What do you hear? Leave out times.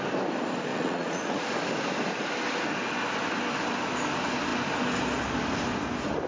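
X'trapolis electric suburban train pulling into a station platform and slowing to a stop, with several whining tones falling steadily in pitch over wheel-on-rail rumble.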